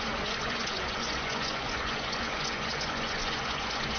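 Duck caldereta in a wok bubbling at a simmer: a steady bubbling hiss with many small pops.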